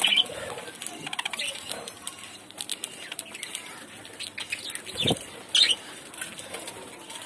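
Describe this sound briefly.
Budgerigars feeding on a pile of fresh coriander close to the microphone: leaves rustling and stems being pecked, with short wing flutters, scattered sharp clicks and a few brief chirps.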